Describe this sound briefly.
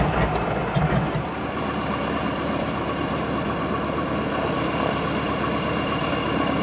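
De Havilland Canada DHC-2 Beaver's nine-cylinder Pratt & Whitney R-985 radial engine and propeller running loud at high power.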